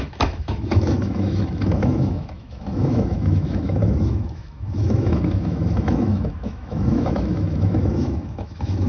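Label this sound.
skateboard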